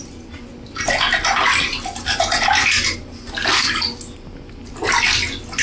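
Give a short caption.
Goslings paddling and dabbling in shallow bathtub water.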